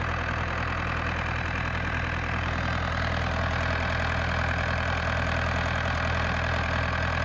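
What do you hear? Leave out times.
Diesel engine of a 16 kVA standby generator running steadily at constant speed, a strong low hum with a rattly mechanical clatter over it.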